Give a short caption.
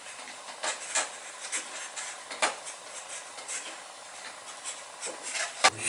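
A knife shaving and scraping a small wooden stick by hand: faint, irregular scratchy strokes with a few sharper clicks.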